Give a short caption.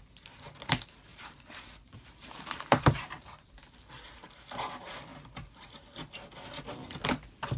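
Cardboard shipping box being opened by hand: tape and cardboard tearing and scraping as the flaps are cut and pulled back, with scattered sharp clicks and knocks.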